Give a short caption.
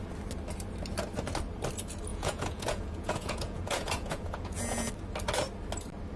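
Irregular clicks and light knocks of hard plastic and metal being handled: a replacement lamp module being seated in a BenQ W1070 projector's lamp bay by its wire handle, over a low steady hum.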